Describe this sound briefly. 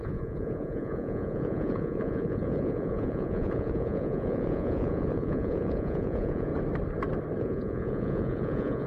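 Off-road vehicle driving along a rough dirt track: a loud, steady engine hum whose pitch shifts a little now and then, under a heavy low rumble of tyres and wind on the microphone.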